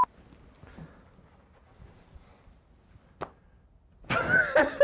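A short, single beep tone just after the start, then near silence, then loud laughter breaking out about four seconds in.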